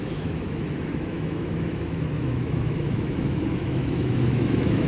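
Street traffic rumble, with a vehicle engine drawing nearer and growing steadily louder from about one and a half seconds in.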